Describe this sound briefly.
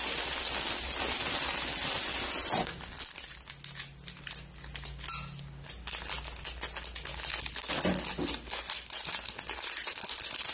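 Food-preparation sounds: a plastic seasoning sachet crinkling as it is torn and shaken out over a bowl of instant noodles, with stretches of steady hiss. After the midpoint come a few scattered light knocks and clinks.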